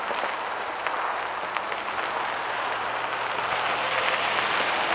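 Tyres of a Haval SUV crunching over a gravel road as it drives up, with small stones clicking under them, growing louder near the end as the car comes close.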